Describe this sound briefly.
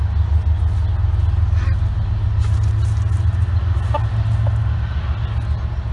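A steady low rumble with a few soft chicken clucks over it.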